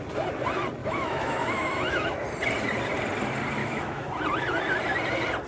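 Electric motor and gears of an Axial SCX10 RC crawler whining, the pitch rising and falling again and again as the throttle is worked, with quick back-and-forth bursts about four and a half seconds in. Its wheels are churning through muddy water.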